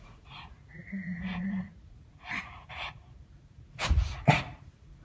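Shih Tzu giving short, sharp, excited barks at scattered moments during zoomies, the loudest two close together about four seconds in.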